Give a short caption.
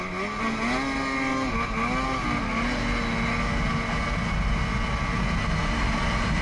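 Polaris RMK 800 snowmobile's two-stroke engine revving up.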